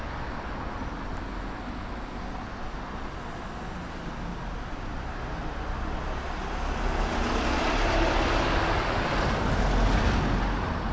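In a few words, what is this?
road traffic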